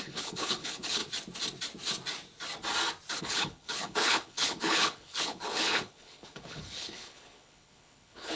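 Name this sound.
hand plane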